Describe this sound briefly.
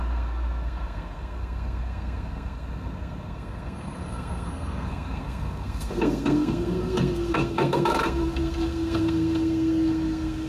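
Level crossing barriers being raised.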